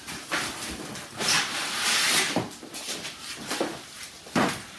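Cardboard box and its packing being handled: scraping and rustling as pieces are pulled about inside the box, with a few knocks and one louder thump near the end.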